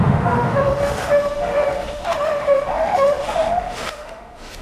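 A pack of rabbit hounds baying on a running rabbit's trail. Several voices overlap in long, wavering cries that fade near the end.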